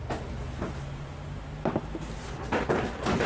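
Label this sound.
clicks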